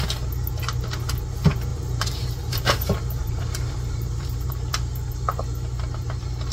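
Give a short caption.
Metal kitchen tongs clicking and tapping against a plastic tub as marinated chicken pieces are lifted out and dropped into a plastic zip-top bag of flour, with the bag crinkling. A steady low hum runs underneath.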